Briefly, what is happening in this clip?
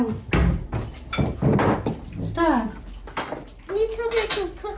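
Cutlery and serving utensils clinking and scraping against plates and bowls as food is dished out at a table, in many short scattered clicks, with voices of adults and children talking throughout.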